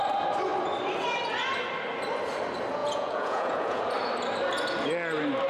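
Basketball game play in an echoing gym: a ball bouncing on the hardwood court and short high squeaks of sneakers, over a steady murmur of voices. A voice calls out near the end.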